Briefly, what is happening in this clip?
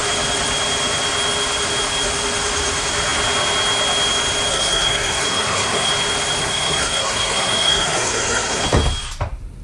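Cordless drill running a hole saw: a short burst.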